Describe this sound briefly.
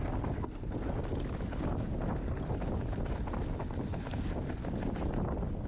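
Wind rushing over a helmet-mounted camera microphone on a fast mountain-bike descent, with the tyres and bike rattling over a dirt trail.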